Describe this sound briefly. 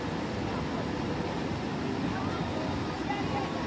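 Mountain stream rushing over boulders in small cascades: a steady noise of running water. Faint voices come and go beneath it.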